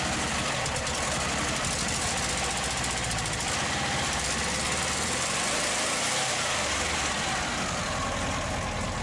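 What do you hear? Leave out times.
ZAZ-968 Zaporozhets' air-cooled V4 engine starts on old petrol.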